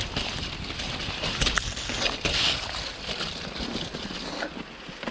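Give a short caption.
Wind buffeting a chest-mounted camera's microphone as the rider moves fast, with a steady rumble and many quick rattles and knocks from the ride over rough ground.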